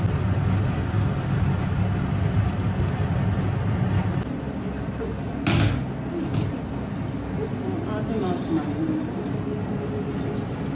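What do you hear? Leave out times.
Kitchen cooking sounds.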